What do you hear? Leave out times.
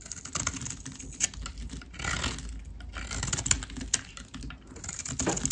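Dry, hardened soap being cut with a blade.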